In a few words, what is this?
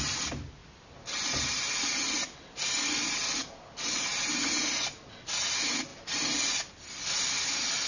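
spray paint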